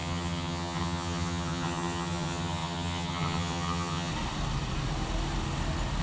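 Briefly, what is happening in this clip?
Congested city traffic heard from inside a car: a steady low hum of idling engines.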